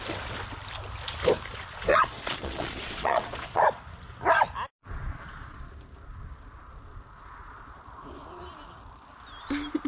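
Australian shepherd barking: five sharp barks in the first half, irregularly spaced, then the barking stops about halfway and only a low steady background remains.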